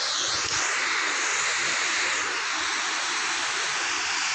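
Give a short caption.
Water pouring over a low concrete weir into a lake.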